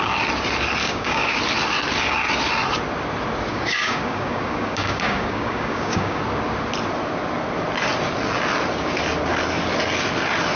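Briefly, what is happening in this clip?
Marking tools scratching and scraping on oak boards as circles are laid out, in two stretches. Between them come a few sharp clicks or knocks.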